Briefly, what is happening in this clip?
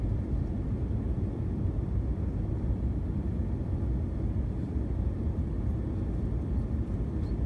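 Steady low rumble of an Airbus A320's engines and rushing airflow, heard inside the cabin during the descent on final approach.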